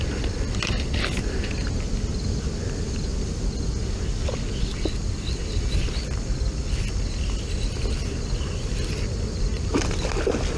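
Spinning reel and rod being handled during a lure retrieve. A low steady rumble runs underneath, with a sharp click about half a second in and a few more sharp clicks near the end.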